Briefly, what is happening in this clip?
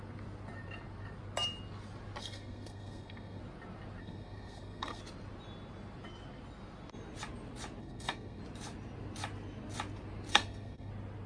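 Kitchen knife cutting carrot on a wooden chopping board.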